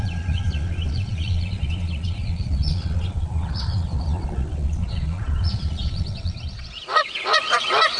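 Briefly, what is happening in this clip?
Small birds chirping over a low, steady rumble.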